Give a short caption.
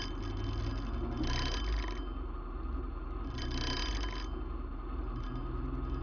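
Motorcycle engine running at low speed, with repeated gusts of wind noise on the microphone.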